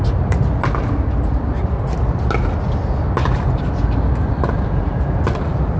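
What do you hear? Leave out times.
Pickleball paddles striking a plastic pickleball in a rally.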